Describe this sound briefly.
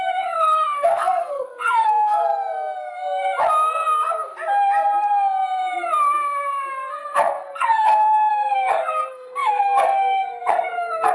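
Two dogs howling together in a string of falling howls that often overlap.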